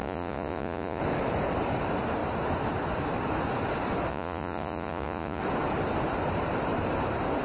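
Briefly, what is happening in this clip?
Loud, steady rush of flowing river water, an even noise without breaks.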